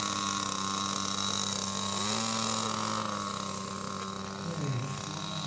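Small model-airplane engine of a radio-controlled flying lawn mower running at a steady idle, revving up briefly about two and a half seconds in, then settling back.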